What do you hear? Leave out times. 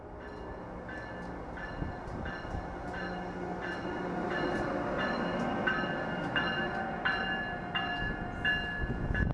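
Amtrak AEM-7 electric locomotive and its passenger coaches rolling past along the station track.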